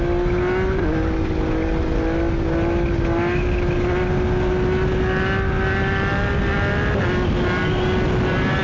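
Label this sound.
motorcycle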